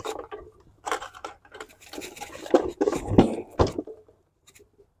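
Handling noise from a PKM belt-fed machine gun on its bipod: scattered clicks, knocks and scrapes as the shooter settles in behind it, stopping about four seconds in.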